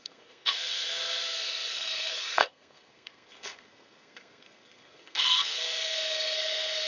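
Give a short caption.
Electric drill boring holes through a thin metal bowl.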